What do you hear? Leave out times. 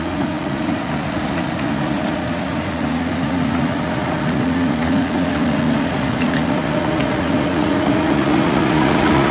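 Cat hydraulic excavator's diesel engine and hydraulics running.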